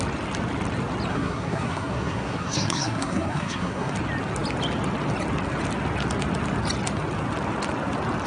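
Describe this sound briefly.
Steady rush of a flowing stream with rain falling on the water, full of fine drop ticks.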